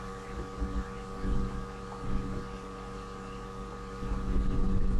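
Steady electrical hum from the recording chain, with a couple of soft low thumps and a louder low rumble about four seconds in.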